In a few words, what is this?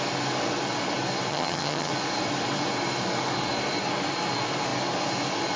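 hand dryer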